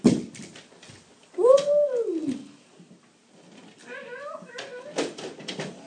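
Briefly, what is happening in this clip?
Children playing knee hockey.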